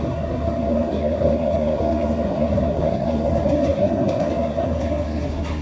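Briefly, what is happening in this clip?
Ghost-box software (Ethereal Spirit Box) playing through laptop speakers: a quiet, steady droning hum with a few held tones and faint ticks, no clear words.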